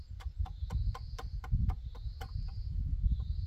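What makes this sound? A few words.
hammer and chisel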